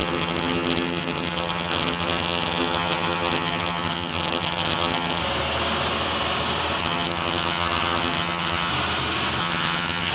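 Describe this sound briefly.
Diesel engine of a Rusi (Belarus) tractor running hard under heavy load while it drags a trailer stacked with steel bars.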